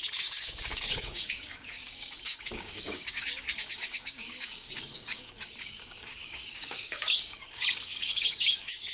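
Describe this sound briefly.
A flock of budgerigars chattering in a dense, continuous stream of high chirps and warbles.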